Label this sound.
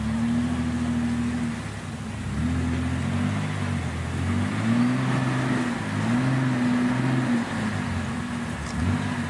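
car engine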